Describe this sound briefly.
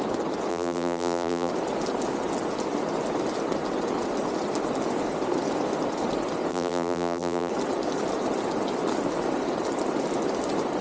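Rain falling steadily: an even, unbroken rush with scattered sharp drop ticks.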